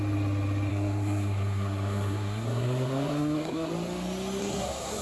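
Lexus SC300's turbocharged 1JZ-GTE inline-six running on a hub dyno on its 91-octane, 14 psi base tune. It holds a steady note for about two and a half seconds, then the revs climb smoothly and steadily as the pull begins.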